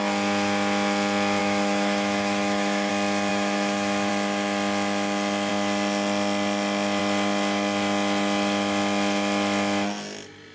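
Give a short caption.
Homemade two-insert APMT carbide cutter at 2900 RPM milling a shoulder in cold-rolled steel, fed at 13 IPM: a loud, steady cutting sound with a strong mix of fixed pitched tones.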